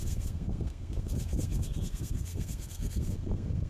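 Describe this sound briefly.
Bristle brush scrubbing a corroded IC on a motherboard in many quick short strokes without pause. It is cleaning rust off the RAM controller IC, which the technician believes is shorting the board.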